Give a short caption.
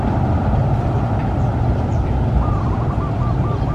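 Diesel locomotive engine running with a steady low rumble.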